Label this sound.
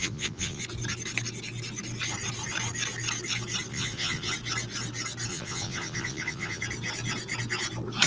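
marker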